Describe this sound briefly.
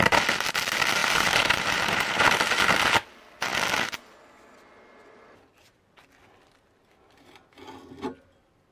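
Stick-welding arc burning on a rod.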